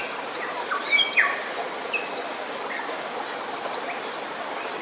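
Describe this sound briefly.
Small birds chirping and whistling in short calls over a steady hiss.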